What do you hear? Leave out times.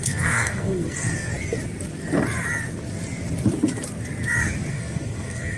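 Crows cawing over and over, with a few short sharp knocks in between.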